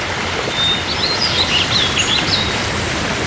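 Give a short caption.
Outdoor nature ambience fading in: a steady rushing hiss with small birds chirping and twittering over it.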